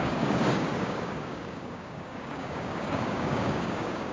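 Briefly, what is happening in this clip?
Ocean surf.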